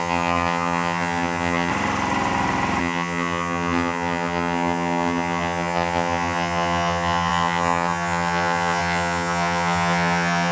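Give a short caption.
2008 Kawasaki EX250R (Ninja 250R) 249 cc parallel-twin engine running at a steady idle during an idle test.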